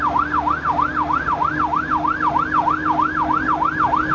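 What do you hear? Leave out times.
Fire apparatus siren.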